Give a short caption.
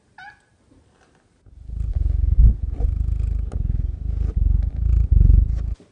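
Two short, falling peeps from baby chicks.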